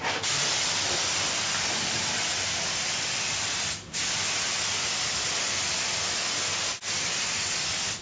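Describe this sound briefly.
Gravity-feed spray gun spraying clear coat, a steady hiss of compressed air and atomised paint.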